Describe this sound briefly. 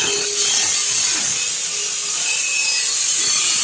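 Metal scraping and rubbing as a freewheel removal tool is fitted and worked on an 8-speed bicycle freewheel, over a steady hiss.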